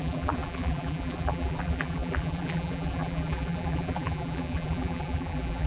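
2001 Ford E-350 van's engine idling with a steady low hum, with a few short high chirps over it in the first three seconds.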